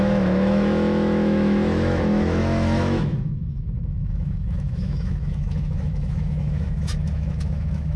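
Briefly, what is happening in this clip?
Big-block V8 drag car engine idling steadily.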